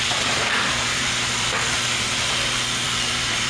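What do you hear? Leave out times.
A steady hiss with a faint hum under it, broken by a few light clicks and knocks.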